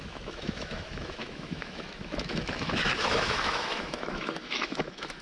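Mountain bike ridden over a forest dirt trail: tyre noise over the ground with many short knocks and rattles from bumps, and a stronger rush of noise about three seconds in.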